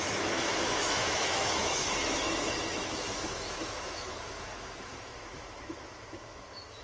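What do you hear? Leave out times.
Northern Class 158 diesel multiple unit approaching and passing.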